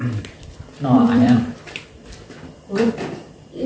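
People talking in short phrases, with a few light clicks between them.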